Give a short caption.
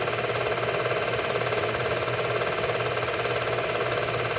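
Film projector running steadily: an even, unbroken mechanical whir from the projector mechanism, with no other sound.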